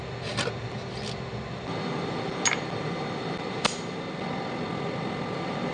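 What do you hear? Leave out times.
Light hammer taps on a metal workpiece clamped in a milling-machine vise, over a steady hum of shop machinery.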